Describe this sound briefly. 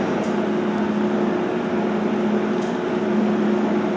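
Steady mechanical hum over an even hiss from indoor machinery, with the lower hum tone wavering in and out and a few faint light clicks.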